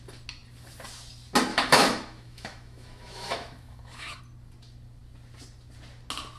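Handling noises from scooping crushed peanuts out of a small ceramic bowl and sprinkling them: short rustles and clicks spread through, with a couple of louder knocks about one and a half seconds in.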